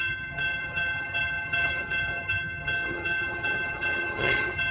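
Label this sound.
crossing bell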